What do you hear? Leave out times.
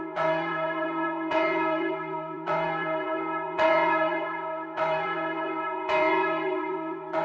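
Swinging church bells from a seven-bell peal ringing steadily.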